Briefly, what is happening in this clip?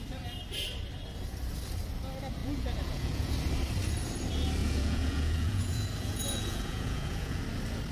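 Busy street ambience: a steady low traffic rumble with passing vehicles, short high tones that come and go, and people's voices in the background.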